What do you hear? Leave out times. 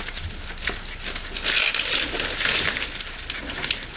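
Irregular clicks, scrapes and rustling of hand work on the starter's upper mounting bolt in the engine bay.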